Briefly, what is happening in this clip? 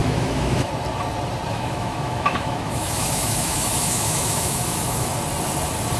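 Steady rumble of street traffic engines mixed with hot oil sizzling in a large deep fryer of battered bananas.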